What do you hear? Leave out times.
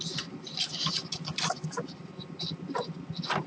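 Hands handling a quadcopter's plastic body and wiring: irregular small clicks, taps and rustles as the GPS cable connector is plugged back into the flight board.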